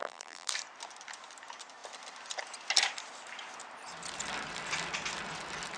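Scattered light clicks and taps at an uneven pace over faint background hiss, with a low steady hum coming in about four seconds in.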